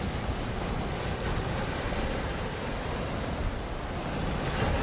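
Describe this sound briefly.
Ocean surf.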